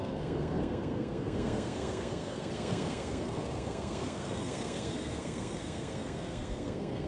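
Ocean surf breaking and washing over breakwall rocks: a steady rushing roar.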